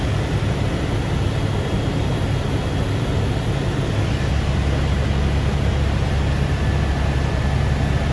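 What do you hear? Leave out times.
Steady drone of a vehicle in motion, heard from inside. A deep, constant engine hum with a few steady low tones sits under an even rushing noise.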